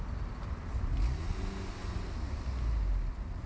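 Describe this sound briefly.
Rainy city street ambience with a steady low traffic rumble.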